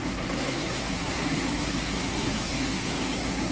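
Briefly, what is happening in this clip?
Small gasoline engine of a Norwood LM30 portable bandsaw sawmill running steadily under load while the band blade cuts lengthwise through a log.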